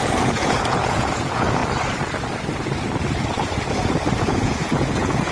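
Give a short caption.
Wind buffeting the microphone over small waves washing against the rocks below, a steady, uneven rushing noise.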